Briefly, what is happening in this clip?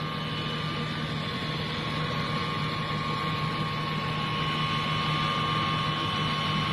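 DLG135 single-screw floating fish feed extruder running steadily as it turns out pellets: a constant machine hum with a low drone and a few steady higher whining tones.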